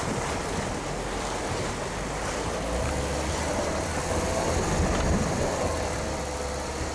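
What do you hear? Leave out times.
Duster SUV driving a rough dirt mountain track: the engine runs steadily with its pitch wavering as the speed changes, under a loud rushing of wind noise on the bonnet-mounted camera's microphone.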